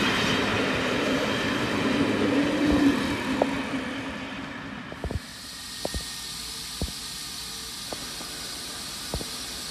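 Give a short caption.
Steam-hauled passenger train passing close by.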